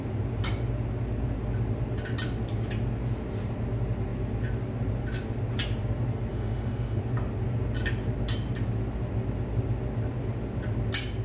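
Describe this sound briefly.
A large wrench clinking on the nut of a homemade threaded-rod installer as it is turned a bit at a time and refitted, pressing a harmonic damper onto an LS V8 crankshaft.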